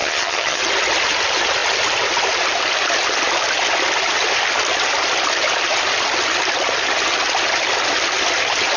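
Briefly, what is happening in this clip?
Brook water running and splashing over rocks in a small cascade: a steady, unbroken rush, bright and splashy with little deep rumble.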